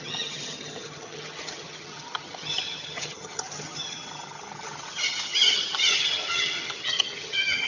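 Infant long-tailed macaque giving short, high-pitched squeaking calls: a few scattered ones at first, then a quick run of them in the second half. A single sharp click comes near the end.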